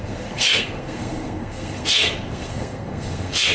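A man's breaths, three short ones about a second and a half apart, one with each rep of a hip-hinge drill with a dumbbell.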